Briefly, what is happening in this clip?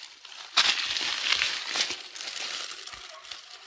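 Irregular crackling and rustling of dry leaves and forest undergrowth.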